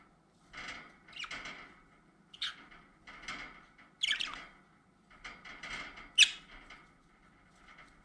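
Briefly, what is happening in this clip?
Budgerigars chattering.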